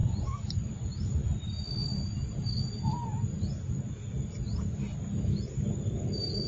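Outdoor ambience: a steady low rumble under faint, high-pitched bird chirps and thin whistled notes, one held note about one and a half seconds in and another near the end.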